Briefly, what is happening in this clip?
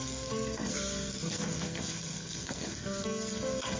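Shredded chicken frying in a little oil in a karahi, with a light sizzle, while a metal ladle stirs it, scraping and knocking against the pan four or so times.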